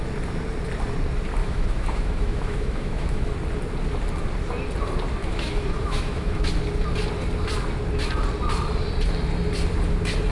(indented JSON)
{
  "title": "Formosa Boulevard Station, Kaohsiung City - Walking in the station",
  "date": "2014-05-14 07:51:00",
  "description": "Walking in the station",
  "latitude": "22.63",
  "longitude": "120.30",
  "altitude": "13",
  "timezone": "Asia/Taipei"
}